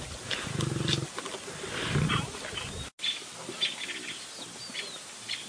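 Lion cubs growling while they chew on fresh meat. Two low growls come about a half and two seconds in, with small clicking sounds of feeding between them.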